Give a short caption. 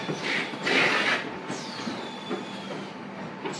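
Automatic carton packing line running.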